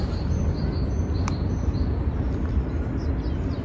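Park ambience by a pond: a steady low rumble with faint, short bird chirps scattered through it, and a single sharp click about one and a half seconds in.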